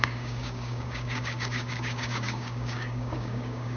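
Slime mixed with lotion being stretched and kneaded between the hands, giving faint sticky clicks: one just after the start, then a quick run of small clicks in the middle.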